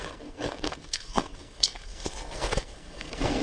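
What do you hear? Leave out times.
Shaved buckwheat ice being bitten and chewed.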